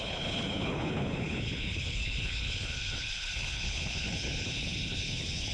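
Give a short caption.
Zip line trolley pulleys running along the steel cable.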